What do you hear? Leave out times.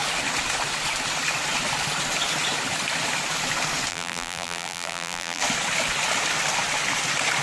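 A small spring waterfall trickling steadily down mossy rock and splashing into a shallow pool, an even rushing hiss of water with no breaks.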